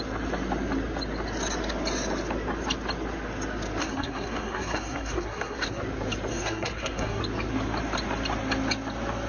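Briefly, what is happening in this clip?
Heavy diesel engines of a bulldozer and dump trucks running steadily, with scattered short clicks.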